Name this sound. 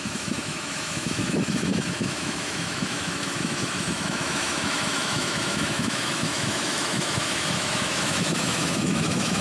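tractor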